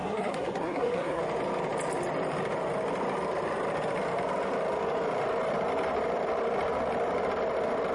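Sink full of water draining through the open plug hole of a stainless-steel kitchen sink, swirling down in a vortex with a steady, loud rush.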